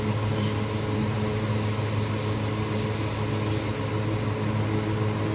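Evaporative air cooler running: a steady motor hum under the even whoosh of its fan.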